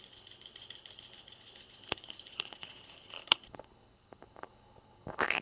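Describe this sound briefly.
Pet rat drinking from a cage water bottle.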